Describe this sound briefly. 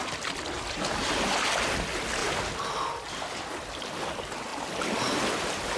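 A person swimming, water splashing and sloshing with each stroke in an uneven rhythm.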